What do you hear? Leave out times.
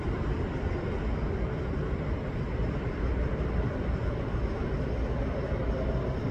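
Boeing P-8A Poseidon's twin CFM56 turbofan jet engines overhead.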